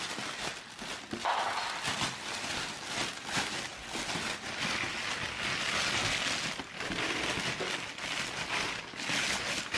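Clear plastic poly bag crinkling and crackling around a wrapped backpack as it is handled and pulled out of a cardboard shipping box, with sharp crackles throughout and louder spells about five to six seconds in and again near the end.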